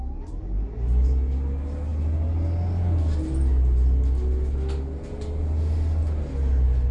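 Irisbus Citelis city bus with a natural-gas (CNG) engine, heard from inside the passenger cabin as it drives off: a low engine rumble builds about half a second in, then surges and dips several times as the bus gathers speed, with light rattles and clicks from the cabin.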